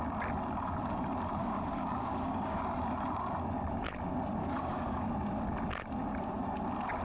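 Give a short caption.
Steady wind rumble buffeting the microphone of a camera moving along the path, with a few faint clicks.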